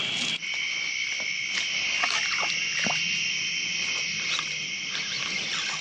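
Night insects calling in a steady, high-pitched chorus, its pitch shifting abruptly under half a second in, with a few faint clicks.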